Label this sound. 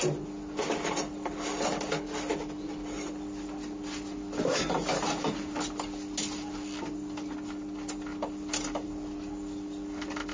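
welder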